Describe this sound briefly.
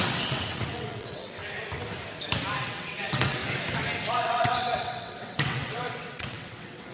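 Volleyballs being hit and set, with sharp slaps and thuds from hands and the hall floor, echoing in a large gym. Players' voices call out between the hits.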